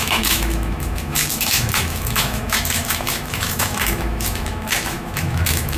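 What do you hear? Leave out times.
Plastic wrapping crinkling and crackling in a scatter of sharp crackles as a taped plastic-wrapped bundle is turned over and unwrapped by hand.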